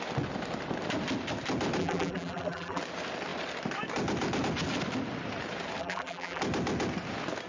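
Sustained automatic gunfire: rapid shots in dense, overlapping bursts, several a second, continuing throughout.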